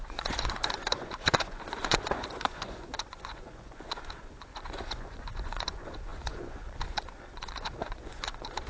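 Footsteps through dry bog vegetation, with an irregular run of crunches and small crackles as grass, heather and twigs give underfoot.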